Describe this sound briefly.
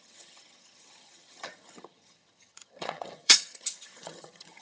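Airsoft pistol shots: scattered sharp snaps, about ten over the stretch.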